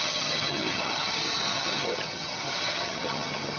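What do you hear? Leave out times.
Car assembly-line workshop noise.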